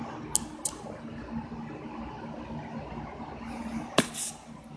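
Schleich plastic toy horse figurines handled and tapped on a wooden floor: a few sharp clicks, the loudest about four seconds in, over a steady low hum.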